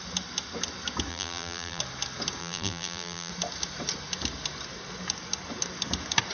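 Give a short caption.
6-inch scale Samson miniature steam traction engine ticking over slowly.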